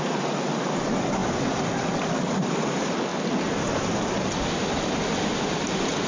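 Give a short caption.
Steady rush of a steep mountain stream, water pouring over small waterfalls and riffles.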